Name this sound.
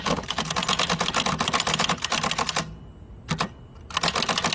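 typewriter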